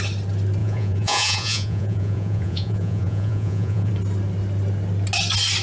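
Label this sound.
spoon and pot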